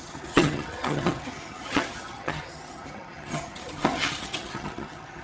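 A stiff cardboard Hit Parade card box being handled and opened by hand: about half a dozen short knocks and scrapes of the lid and box against fingers and the table.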